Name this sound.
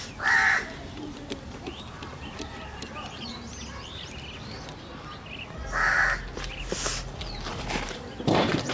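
crow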